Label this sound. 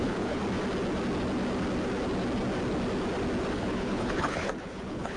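phone line noise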